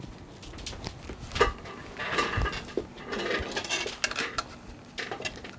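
Irregular clicks and light clatter of small tools and a bare SD card board being handled and moved on a bench microscope's stage, with one sharper clack a little under one and a half seconds in.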